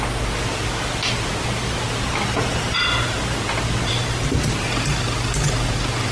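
Scattered light taps and clicks from hands on a desk, tablet and keyboard, a few seconds apart, over a steady low hum. A brief squeak comes about three seconds in.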